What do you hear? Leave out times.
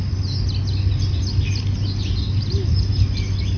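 Outdoor ambience: a steady high insect tone with scattered bird chirps, over a steady low hum.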